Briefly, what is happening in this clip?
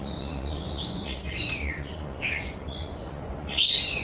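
Red-whiskered bulbul singing.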